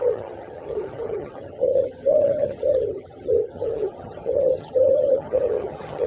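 An owl hooting: a steady run of low hoots, about two a second, some held flat and some dropping in pitch at the end.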